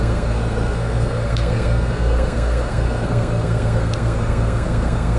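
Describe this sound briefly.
Steady low hum of room background noise.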